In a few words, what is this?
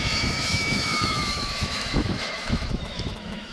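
RC car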